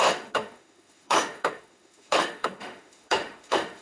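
Rubber mallet striking down on the rotor shaft of a vane air motor clamped in a vise, knocking the rotor assembly out of the housing. It is a steady series of sharp strikes, about ten in all, landing in pairs roughly once a second, each with a short metallic ring.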